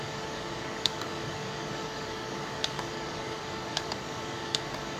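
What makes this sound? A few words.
oscilloscope button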